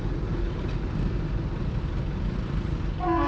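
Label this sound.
vehicle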